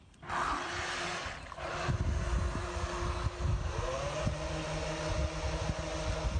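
Small remote-controlled net-laying boat's motor starting up about half a second in and running steadily as it speeds off across the water towing a fishing net, its whine rising slightly in pitch around four seconds in, with water spraying from its wake. Wind rumbles on the microphone.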